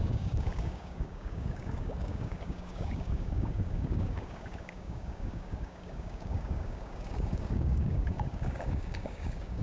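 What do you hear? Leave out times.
Wind buffeting the microphone in long gusts with short lulls, over choppy water lapping and splashing close by.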